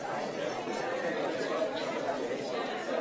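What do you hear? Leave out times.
Audience chatter in a large hall: many people talking at once, with no single voice standing out.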